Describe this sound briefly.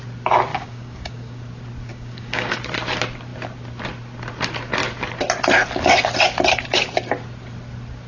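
Metal spoon clinking and scraping against a stainless steel mixing bowl while salsa is stirred and avocado is mashed, in irregular bursts of clinks and knocks with two busier stretches. A steady low hum runs underneath.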